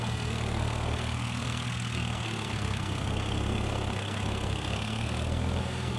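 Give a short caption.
A John Deere tractor's diesel engine running steadily under load as it pulls through deep mud, heard close to its upright exhaust stack.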